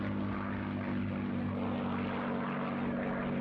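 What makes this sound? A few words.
propeller aircraft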